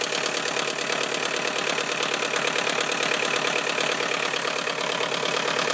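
2001 Volkswagen Golf TDI's 1.9-litre four-cylinder turbodiesel idling cold shortly after a −25 °C start, with a steady, even diesel clatter.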